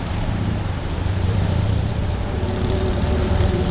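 Auto-rickshaw engine idling with a steady low buzz. About two seconds in, a few steady higher tones join it.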